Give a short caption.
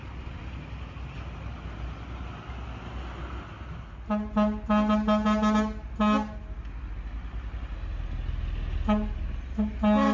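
Heavy dump truck's diesel engine running steadily.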